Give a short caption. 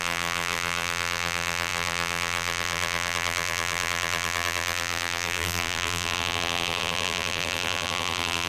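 Isuzu 4BB1 four-cylinder diesel engine idling steadily, running just after being started.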